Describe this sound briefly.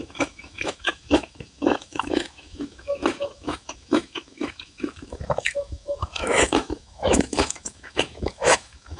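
A person eating close to the microphone: steady chewing with many crisp, irregular crunches and wet mouth clicks, louder in clusters.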